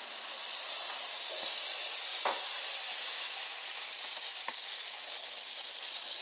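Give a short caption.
Bachmann model trolley running on its track under a little throttle: the small electric motor and wheels make a high-pitched whir that grows steadily louder as the car comes close, with a few faint clicks.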